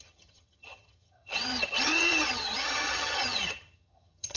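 Ryobi One+ HP brushless hammer drill (PBLHM101) running briefly on the trigger, no load. The motor spins up, dips in pitch and rises again, then stops after a little over two seconds. A few light clicks near the end.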